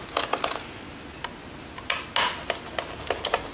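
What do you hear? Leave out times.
Small screwdriver working the screws of an HP ZBook 14 laptop's hard-drive bay cover: irregular light clicks and taps as the screws are turned out and the plastic cover is handled.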